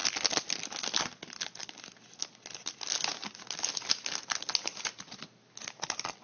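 Packaging of a stationery pack being handled and opened by hand: irregular crinkling with some tearing, pausing briefly about five and a half seconds in.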